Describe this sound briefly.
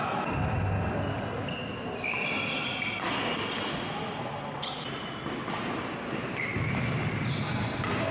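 Badminton doubles rally in a large sports hall: sharp racket strikes on the shuttlecock come at irregular intervals, with short high shoe squeaks on the court floor. Voices carry from the neighbouring courts.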